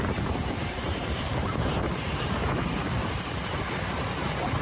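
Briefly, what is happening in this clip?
Steady loud roar of jet aircraft on an airport apron, with a constant high whine running through it.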